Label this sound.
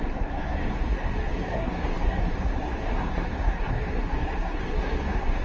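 vehicle horn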